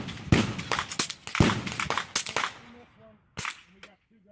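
Suppressed pistol fired in a quick run of sharp shots about half a second apart, slowing to two single shots spaced about a second apart near the end.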